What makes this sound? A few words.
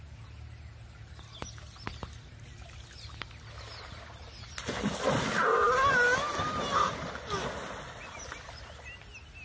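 elephant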